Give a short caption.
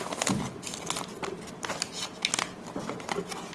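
Paper-and-foil wrapper of a milk chocolate bar crinkling and rustling as it is unfolded and handled, with a few tearing sounds.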